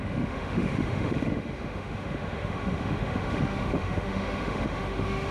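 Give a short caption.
New Holland TC33D compact tractor's diesel engine running steadily as the tractor is driven about.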